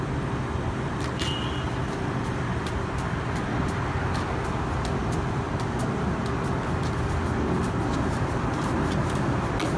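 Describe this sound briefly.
Outdoor urban ambience: a steady hum of traffic with scattered sharp taps.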